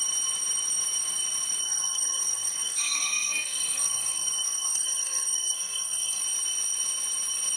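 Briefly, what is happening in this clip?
Altar bell rung at the elevation of the consecrated chalice.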